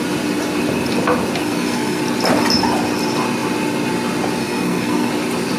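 Steady low room hum with a few even tones, like an appliance or fan running, broken by two light knocks, one about one and a half seconds in and one about two and a half seconds in.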